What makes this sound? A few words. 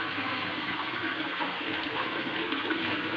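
aquarium bubbler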